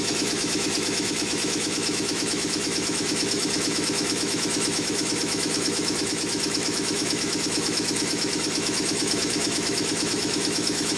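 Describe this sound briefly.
Steady mechanical drone of a running CNC router setup.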